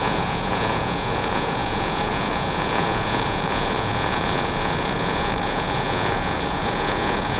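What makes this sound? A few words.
welding arc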